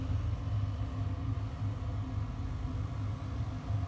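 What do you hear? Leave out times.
Luigi Dal Trozzo bench polishing motor, an asynchronous (induction) motor, running steadily with its cloth polishing wheel spinning on the tapered spindle, giving a constant low hum.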